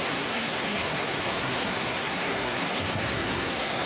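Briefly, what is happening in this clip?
Floodwater rushing in a steady, loud, unbroken roar of water noise.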